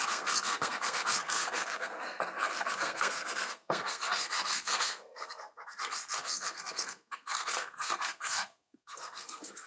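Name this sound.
pastel stick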